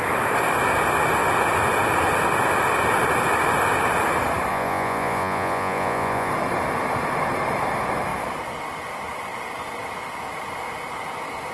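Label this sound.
burner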